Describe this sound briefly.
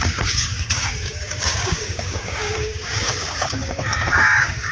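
A crow cawing a few times.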